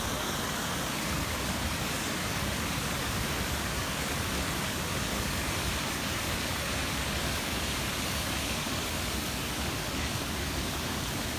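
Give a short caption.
Steady rushing of Brooks Falls, a low, wide waterfall on the Brooks River, pouring over its ledge.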